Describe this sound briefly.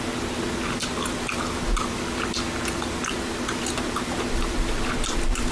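A person chewing a mouthful of tteokbokki close to the microphone: soft, irregular mouth clicks and smacks.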